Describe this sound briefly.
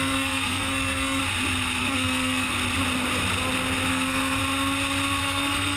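Suzuki GSX-R sport bike's inline-four engine heard from the saddle at highway speed, over steady wind and road noise.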